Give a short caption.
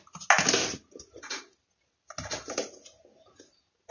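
Plastic storage canister and packets being handled and set down on a pantry shelf: irregular rustles and knocks of plastic.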